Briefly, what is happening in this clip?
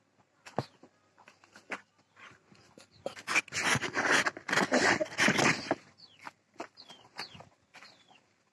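Handling noise in a wooden chicken coop during egg collecting: a few sharp clicks.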